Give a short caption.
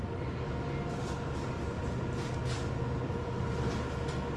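Steady electrical hum of a convenience store's refrigerated display cases and ventilation, with a few light clicks and taps.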